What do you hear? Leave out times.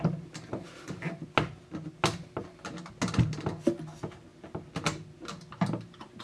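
Irregular wooden knocks and clicks as the bentwood lid of a Singer sewing machine case is lifted off, set back down on its wooden base and shifted into place.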